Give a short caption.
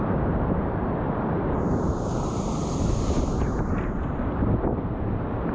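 Steady wind buffeting the microphone over the rush of surf foaming across a rock shelf and into a tidal pool.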